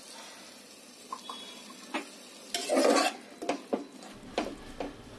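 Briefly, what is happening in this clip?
Vegetables sizzling faintly in oil and water in an aluminium pressure cooker.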